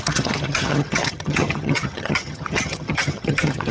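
Footsteps on paved ground at a walking pace, a few sharp steps a second.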